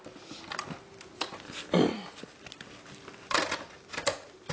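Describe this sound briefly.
Plastic DVD case and disc being handled: scattered clicks and rustles.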